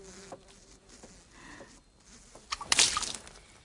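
A fly buzzing, its drone wavering in pitch, with a short loud burst of hissing noise about three seconds in.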